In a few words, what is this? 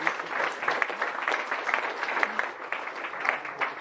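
applause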